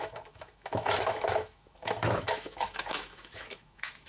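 Hand-cranked Sizzix Big Shot die-cutting machine pressing a cutting-plate sandwich with a Framelits die through its rollers, crackling and clicking in three spells with short pauses as the handle is turned. The cracking is the normal sound of the machine's roller pressure.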